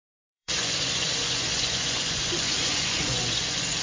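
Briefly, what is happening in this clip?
Shrimp sizzling in melted butter in a stainless steel skillet.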